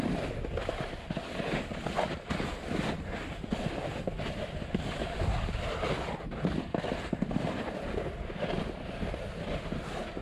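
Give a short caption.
Snowboard edges scraping over snow and ice during a run, heard through a GoPro's foam windscreen: a steady rough rush with many small clicks and knocks.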